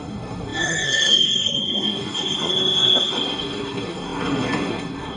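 Overhead travelling crane moving along its runway. Its steel wheels squeal on the rails with a high, steady screech that starts about a second in and lasts a couple of seconds, over a running rumble.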